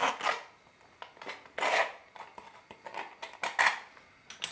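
Plastic ketchup pouch crinkling in short, scattered rustles as it is handled and cut open with a kitchen knife.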